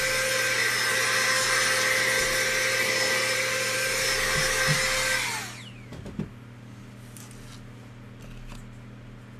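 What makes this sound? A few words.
electric motor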